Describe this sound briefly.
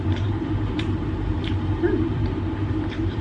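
A steady low mechanical hum, with several faint clicks of someone chewing a mouthful and handling a metal spoon.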